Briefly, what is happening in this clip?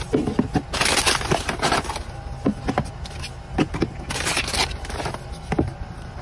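Plastic pump bottles, a wet-wipes pack and small cardboard boxes being handled and set down on a wooden shelf: a steady scatter of taps, knocks and short packaging rustles, some clicks sharper and louder than others.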